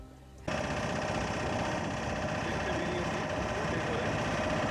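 Tour boat's engine running steadily, cutting in suddenly under a second in.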